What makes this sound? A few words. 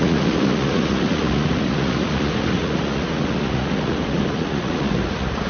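ocean waves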